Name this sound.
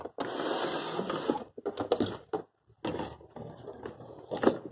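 circuit board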